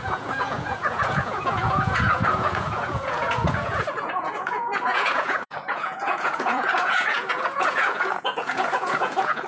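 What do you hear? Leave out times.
A rooster crows.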